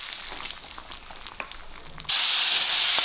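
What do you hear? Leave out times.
Hot oil tempering with mustard seeds and curry leaves poured into a pot of sambar, sizzling with a loud hiss and scattered crackling pops. The hiss thins out.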